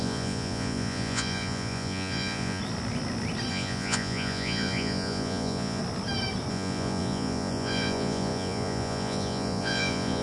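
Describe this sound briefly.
Insects trilling in a steady, high-pitched chorus, with a bird calling in short repeated notes and a low background rumble during the first two-thirds.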